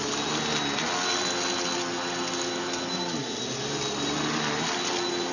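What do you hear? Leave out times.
Upright vacuum cleaner running on a shag rug, with a steady high whine.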